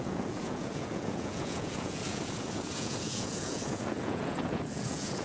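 Wind buffeting the camera microphone: a steady rushing noise, with hissier surges about one and a half to two and a half seconds in and again near the end.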